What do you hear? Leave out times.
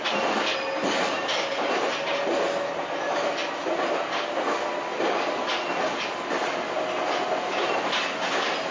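Meitetsu Gamagori Line electric train running at speed, heard from inside the passenger car.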